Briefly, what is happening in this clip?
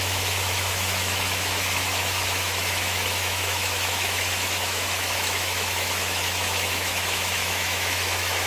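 Creek water running steadily over rocks, with a constant low hum underneath.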